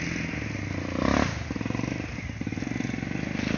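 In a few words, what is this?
vehicle engine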